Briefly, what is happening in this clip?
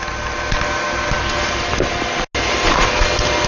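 Irregular clicks, taps and knocks of hands working on a dirt bike's plastic bodywork and fittings, over a faint steady hum.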